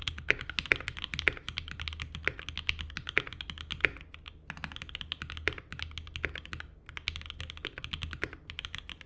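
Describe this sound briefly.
Steady typing on a Mode80 tenkeyless custom mechanical keyboard fitted with lubed and filmed Alpaca V2 linear switches and GMK keycaps: fast, continuous key presses with a few short pauses. This is a typing sound test of a freshly built board, and the builder feels its stabilizers need a little more lube.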